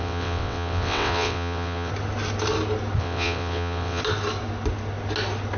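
Serrated kitchen knife cutting a zucchini on a wooden board: a series of sharp knocks and taps of the blade and vegetable against the wood, spaced about half a second to a second apart, the loudest about half a second in.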